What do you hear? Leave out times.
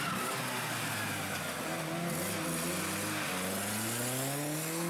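Bilcross race cars driven hard through a corner, one after another. The engines rev up and drop off again and again as the throttle is worked.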